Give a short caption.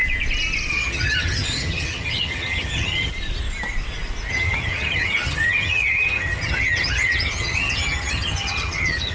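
Many small birds chirping and twittering without a break, a busy chorus of quick calls, over a low background rumble.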